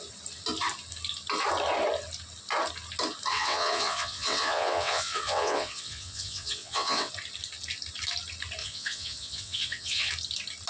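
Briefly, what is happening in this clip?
Battered chicken pakoras deep-frying in hot oil in a metal kadhai: a steady sizzle with fine crackling.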